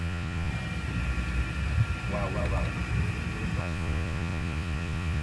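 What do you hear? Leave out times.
A steady low hum with several thin, steady high whining tones above it, and faint voices in the background.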